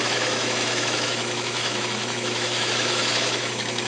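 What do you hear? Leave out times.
Wood lathe running with a steady motor hum while a small hand-held turning tool cuts a wooden keychain blank spinning on a pen mandrel. The scraping hiss of the cut swells and fades with each pass of the tool.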